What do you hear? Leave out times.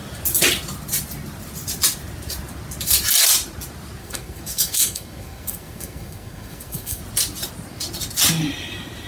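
Dry onion skin being peeled off by hand, crackling and rustling in short scattered bursts, with a few sharp clicks and knocks.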